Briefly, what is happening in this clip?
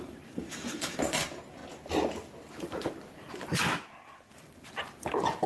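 A Rottweiler biting and mouthing at a toy football to work a hidden treat out: a run of short, scattered sounds.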